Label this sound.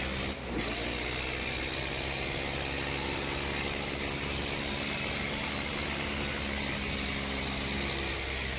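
tractor engine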